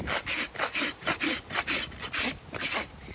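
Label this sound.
hoof rasp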